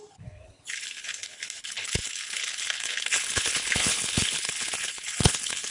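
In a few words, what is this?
sizzling oil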